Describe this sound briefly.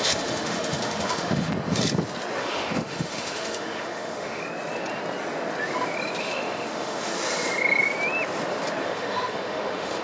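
Steady wind and surf noise on the beach.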